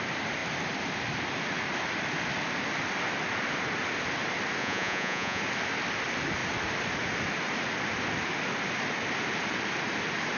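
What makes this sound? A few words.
floodwater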